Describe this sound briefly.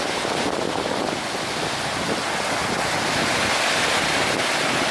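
Small waves breaking on a sandy shore.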